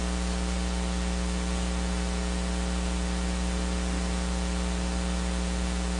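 Steady electrical mains hum from the sound system, a low buzz with a row of higher overtones and a faint hiss behind it, unchanging throughout.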